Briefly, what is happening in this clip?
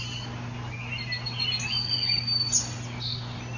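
Birds calling.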